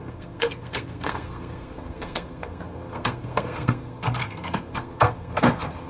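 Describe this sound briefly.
Plastic CD jewel cases being handled: a string of irregular sharp clicks and clacks as cases are picked up, shuffled and snapped open.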